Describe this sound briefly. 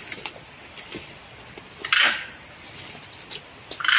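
Steady, high-pitched insect chorus, such as crickets.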